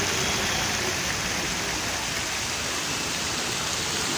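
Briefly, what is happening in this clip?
Several small fountain jets spraying up and splashing back down onto a pond, a steady hiss of falling water.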